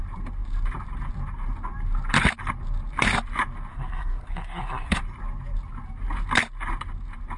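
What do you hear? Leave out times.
Suzuki four-wheel drive driving along a sandy bush track.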